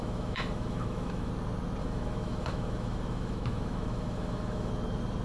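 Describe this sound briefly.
A metal spoon stirring a raw ground-meat and diced-vegetable mixture in a plastic container: scattered irregular clicks and taps as the spoon knocks the container.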